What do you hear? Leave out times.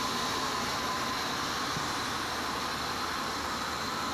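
A sawmill band saw cutting a teak log: a loud, steady rushing whine from the blade running through the wood, with a high ringing tone.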